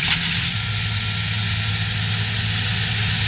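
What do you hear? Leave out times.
John Deere 9410R tractor's six-cylinder diesel engine running steadily under load as it pulls a vertical-tillage disc through corn stalks, with an even hiss over the low engine hum.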